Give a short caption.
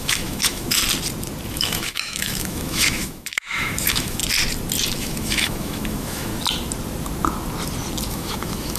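Close crunchy chewing of a yogurt bowl with granola and berries, with a spoon clicking and scraping against the ceramic bowl.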